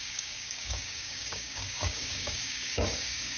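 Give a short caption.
Cut potato strips frying in a deep fryer's hot oil.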